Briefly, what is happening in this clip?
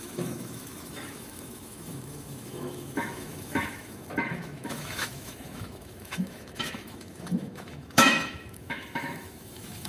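Masking tape being peeled off the freshly spray-painted sheet metal of a tractor: a run of short, irregular crackling rips.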